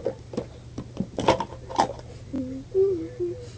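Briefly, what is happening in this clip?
A few sharp clicks and taps from handling small plastic slime containers.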